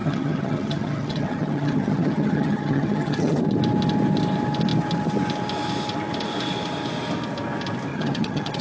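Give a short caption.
TEM2UM diesel shunting locomotive running steadily while it pushes through deep snow over the track.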